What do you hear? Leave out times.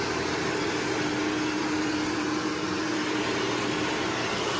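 Shark Stratos upright vacuum running steadily over carpet.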